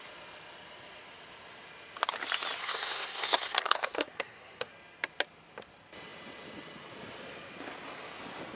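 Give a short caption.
A car tyre rolling over and crushing objects on asphalt one after another, a cardboard cereal box and plastic soft-drink bottles among them.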